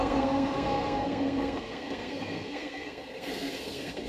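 Electric passenger train running through a tunnel, heard from on board: a steady rumble and rush with a humming tone that fades after about two seconds. A brighter rushing noise comes in about three and a half seconds in.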